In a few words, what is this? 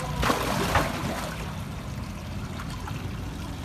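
water splash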